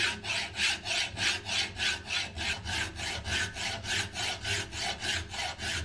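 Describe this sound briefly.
Hand file scraping across the edge of a steel hammer head held in a vise.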